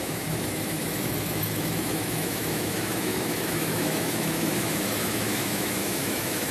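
Märklin H0 model trains running on the layout: a steady whirr of their small electric motors and wheels rolling on the track.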